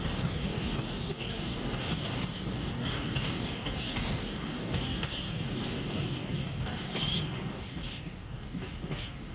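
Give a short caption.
Empty coil-carrier freight wagons rolling over rail joints and points: a low rumble and a run of wheel clicks, with a steady high wheel squeal, all fading slowly as the train moves away.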